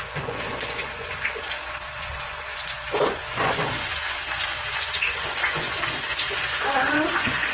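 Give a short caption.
Sliced onions sizzling as they fry in hot oil in a small pan, a steady hiss with scattered crackles.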